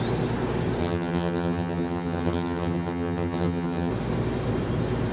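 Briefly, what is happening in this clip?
Loud, steady engine noise with a constant hum running through it, unchanging throughout.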